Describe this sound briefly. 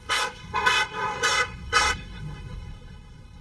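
Car horns honking from passing cars: a run of short, rapid toots, a lull with low passing-car noise.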